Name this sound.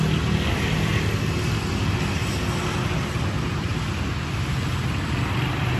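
traffic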